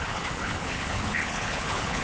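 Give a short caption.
Hail and rain pelting down in a hailstorm: a dense, steady patter with scattered sharper ticks of single stones striking.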